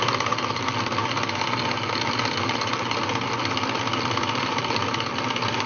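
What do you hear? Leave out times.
1920s Wade bench lathe running steadily, belt-driven by an electric motor and spinning a wooden workpiece: an even mechanical running sound with a thin high whine.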